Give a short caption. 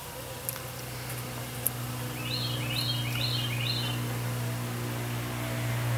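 Honeybee swarm buzzing.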